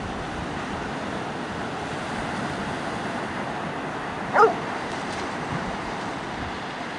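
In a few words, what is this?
dog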